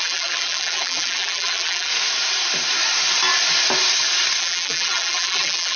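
Sliced cremini mushrooms and onion sizzling in a stainless steel sauté pan, with a steady hiss. From about two and a half seconds in, a wooden spoon stirs them with light scraping clicks, and the sizzle gets brighter.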